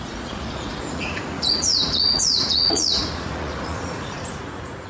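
Small songbird singing in woodland: a phrase of three high notes, each sliding downward, about half a second apart near the middle, with a few fainter chirps around it. Under it runs a faint, steady outdoor background noise.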